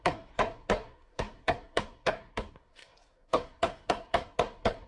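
The spine of a chef's knife whacking lemongrass stalks against a wooden cutting board to bruise them, breaking up the fibres and releasing the oils. A quick run of sharp knocks, about three or four a second, stops briefly around the middle and then starts again.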